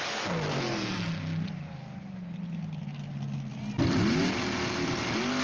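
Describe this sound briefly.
Race engines of mud-run vehicles at full throttle: one holds high revs.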